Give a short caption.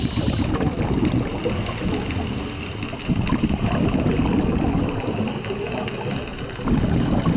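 Scuba diver breathing through a regulator underwater.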